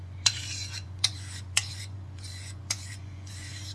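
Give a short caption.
A spatula scrapes thick strained yogurt out of a bowl into a stainless steel mixing bowl, with a handful of sharp knocks of spatula and bowl against the rims and short scraping rasps between them. A steady low hum runs underneath.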